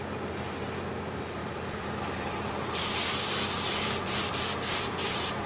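Gravity-feed spray gun spraying paint at 30 PSI: a steady hiss starts about two and a half seconds in and is cut by about five short breaks as the trigger is let off and pulled again, barely misting a light coat on. A steady machine hum runs underneath throughout.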